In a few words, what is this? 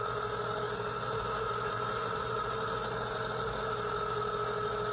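metal lathe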